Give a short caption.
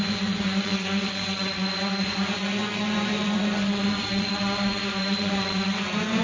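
Multirotor drone's electric motors and propellers running with a steady hum and a high whine, heard close up from the drone-mounted camera.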